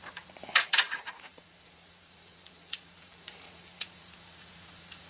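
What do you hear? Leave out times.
Small parts of a scope-mounted light and laser kit being handled and fitted by hand.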